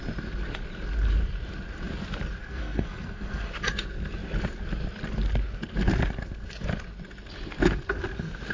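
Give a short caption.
Mountain bike rolling over a dirt singletrack trail: a steady low rumble from the tyres and wind on the mic, with scattered knocks and rattles as the bike goes over bumps.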